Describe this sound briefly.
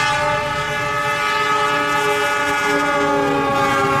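Diesel locomotive's air horn held in one long blast of several notes sounding together, with the low rumble of the passing train underneath.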